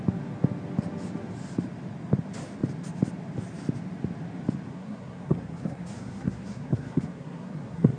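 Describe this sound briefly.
Typing on an iPad's on-screen keyboard.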